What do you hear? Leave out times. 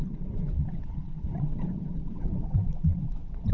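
Muffled underwater noise picked up by a camera held below the surface.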